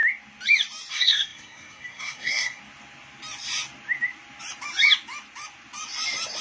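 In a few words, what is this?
lovebird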